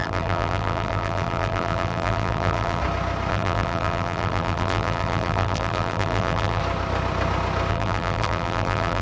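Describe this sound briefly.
Farm tractor engine starting up and running steadily, its engine speed shifting a few times as the tractor is driven and its front forks move a load.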